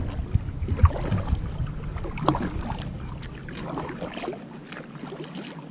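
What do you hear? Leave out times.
Fishing gear being handled on a kayak: irregular knocks, clicks and clatter.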